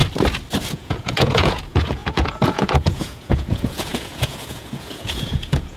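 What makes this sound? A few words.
car interior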